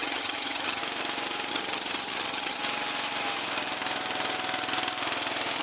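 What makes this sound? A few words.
tractor engine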